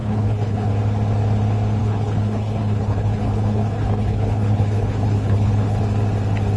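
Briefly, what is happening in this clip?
Diesel engine of a Caterpillar D6R crawler bulldozer running steadily while it works.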